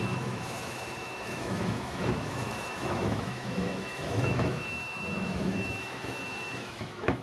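Raven EOR001 100-watt cordless stick vacuum running at normal speed: a steady high motor whine over the rush of air, swelling and fading with each back-and-forth stroke of the floor head. The motor cuts off about six and a half seconds in, followed by a sharp click.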